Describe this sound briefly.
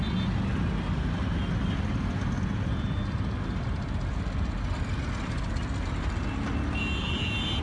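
Heavy mixed road traffic: motorcycles, scooters, cars and auto-rickshaws running past in a steady engine rumble, with several short horn honks.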